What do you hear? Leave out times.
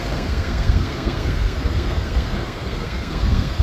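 Steady wash of surf breaking on a rocky shore, with wind gusting on the microphone as a low rumble.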